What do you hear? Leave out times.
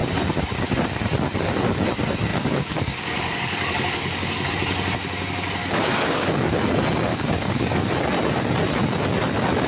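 Bandsaw running and ripping an acacia log lengthwise, the saw steady throughout.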